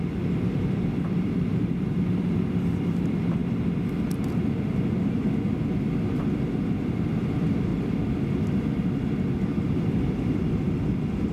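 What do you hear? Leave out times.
Steady cabin noise of a Boeing 737-800 in flight on approach: a low rumble of airflow and its CFM56 turbofan engines, with a faint steady high whine.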